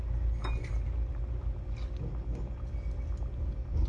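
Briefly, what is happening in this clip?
Kangkong leaves being pushed by hand into a stainless pot of simmering sour soup, with leafy rustling, liquid sloshing and a few knocks of a spatula stirring against the pot, over a steady low hum.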